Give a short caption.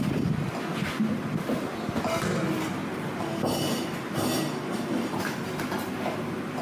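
Spoons and plates clinking and knocking at a meal table, a scatter of sharp clicks throughout, over a low murmur of indistinct voices in the room.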